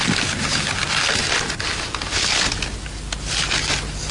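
Paper rustling and crinkling in several short, irregular bursts: a letter being taken out and unfolded.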